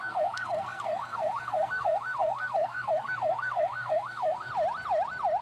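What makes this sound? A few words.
siren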